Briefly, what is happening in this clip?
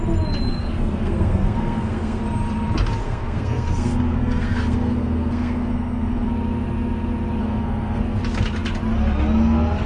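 Fendt 828 Vario tractor's six-cylinder diesel engine heard from inside the cab: its note falls as the tractor slows, runs steadily at low revs.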